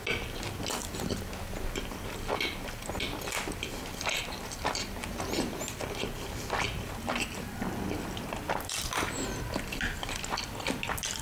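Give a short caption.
Close-miked chewing and wet mouth sounds of a person eating naan, rice and curry, with scattered sharp clicks.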